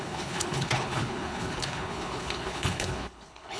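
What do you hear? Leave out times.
A few knocks and handling noises.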